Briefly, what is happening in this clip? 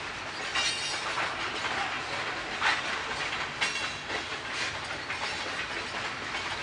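Freight train tank cars and covered hopper cars rolling past: steel wheels clicking over the rail joints amid the steady rolling noise of the cars.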